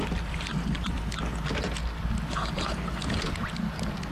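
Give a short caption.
Rain falling on a small wooden outrigger boat and the sea around it, heard as a steady hiss with many sharp drop-clicks.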